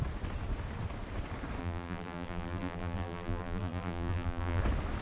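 Wind rushing over the microphone of a moving motorcycle, over a low rumble of engine and road noise, growing a little louder near the end.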